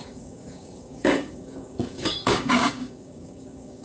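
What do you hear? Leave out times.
Chef's knife clacking and scraping on a plastic cutting board as chopped peppers are swept off it, with irregular sharp knocks.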